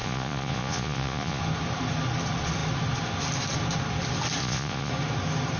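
Kitchen range-hood extractor fan running with a steady low whir, with a few faint ticks and crackles a little past halfway.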